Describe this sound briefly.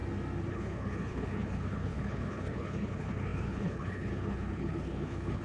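Steady hum of an idling engine, with a couple of faint clicks.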